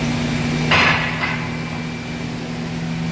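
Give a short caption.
A Chevrolet Silverado 5.3 L V8 is running steadily at about 2,500 rpm with no load, heard from inside the cab as an even drone.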